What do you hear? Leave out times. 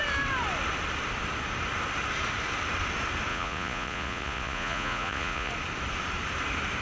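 Whitewater rapids rushing steadily around a raft, with wind buffeting the microphone; the river is running high and fast.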